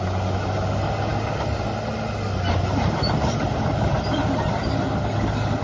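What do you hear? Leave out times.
Crawler bulldozer's diesel engine running steadily as it pushes soil with its blade, a low drone whose note shifts a few times.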